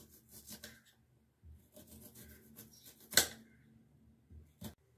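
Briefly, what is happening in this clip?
Knife cutting a red onion on a cutting board: irregular taps and knocks of the blade on the board with some rubbing of the onion skin.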